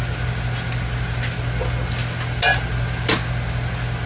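A few sharp clinks of a metal spoon against kitchenware, two close together about two and a half seconds in and a fainter one near the end, over a steady low hum.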